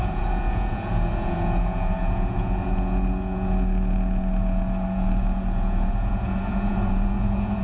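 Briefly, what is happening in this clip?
BMW 318ti Compact race car's four-cylinder engine running hard, heard from inside the stripped cabin.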